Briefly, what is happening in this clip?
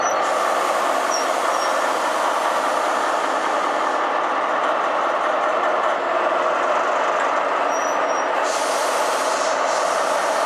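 SNCF BB 75300 diesel-electric locomotive running close by, its engine and cooling fans making a loud steady noise.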